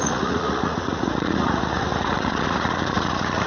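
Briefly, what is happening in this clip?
Street traffic.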